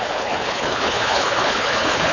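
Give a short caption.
3½-inch gauge live steam model of the locomotive Lilla running along a raised track with two riders.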